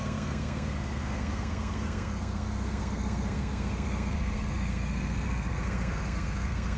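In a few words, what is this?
motorcycle engine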